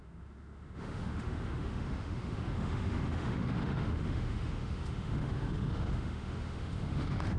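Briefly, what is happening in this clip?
A motorbike running along a road with wind rushing over the microphone.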